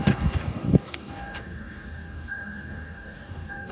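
A few dull knocks and bumps in the first second, the handheld camera being moved around inside the minivan. After that comes a faint steady hum with a thin, high, steady tone.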